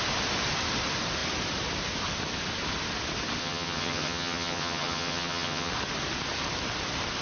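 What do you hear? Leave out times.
Mountain valley stream swollen by heavy rain, rushing with a steady, even loud noise.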